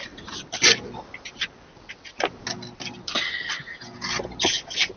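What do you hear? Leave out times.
Paper being handled on a work table: faint, irregular rustling with small scrapes and taps.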